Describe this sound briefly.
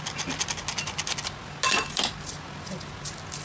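Light clicking and rattling of metal kitchen utensils over a cake tin, mostly a metal sieve shaken and tapped to dust powder over the top. There is a quick run of clicks.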